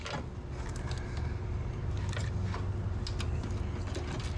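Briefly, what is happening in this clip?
Hand ratchet wrench clicking in quick regular strokes as an 18 mm engine-mount bolt is worked loose, with a couple of sharper metal knocks, over a steady low hum.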